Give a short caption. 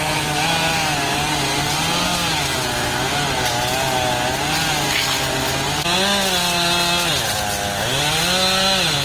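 Chainsaw cutting pine.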